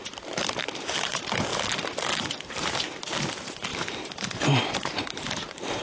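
Irregular crunching and crinkling rustle of dry leaves and brush being trodden and pushed through, with a brief low grunt about four and a half seconds in.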